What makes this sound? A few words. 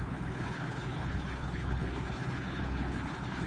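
diesel train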